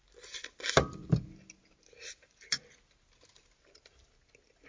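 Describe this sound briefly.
A person chewing a mouthful of spaghetti, with soft mouth sounds.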